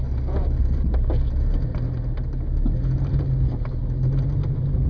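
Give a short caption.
Jeep Cherokee XJ engine running at low speed while crawling over a rocky trail, with scattered knocks from the rocks under the vehicle.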